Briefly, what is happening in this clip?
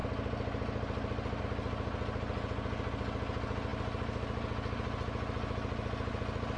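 Wooden boat's inboard engine running steadily under way, loud and close, with a fast even beat.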